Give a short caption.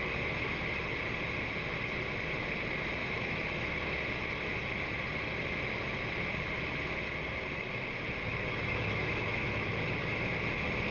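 Nine-cylinder radial engine and propeller of a CJ-6A or Yak-52 trainer running steadily at formation cruise power, heard inside the cockpit.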